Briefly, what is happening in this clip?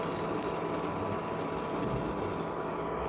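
Ailipu ALP-12 induction cooktop running at 500 W with a stainless kettle on it: a steady fan hum with a few faint steady tones.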